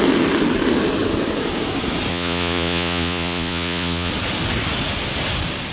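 AV-8B Harrier's Pegasus turbofan jet engine during a hover and vertical landing: a steady rushing jet noise with no distinct pitch that slowly grows fainter.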